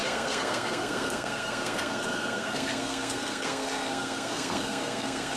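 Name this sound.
food machine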